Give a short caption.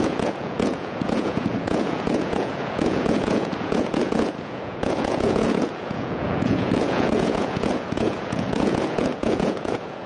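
Aerial fireworks bursting overhead in a professional display.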